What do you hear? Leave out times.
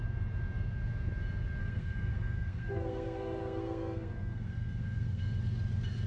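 Air horn of BNSF GE diesel locomotives.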